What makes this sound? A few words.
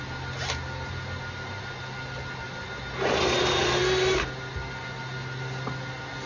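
cordless drill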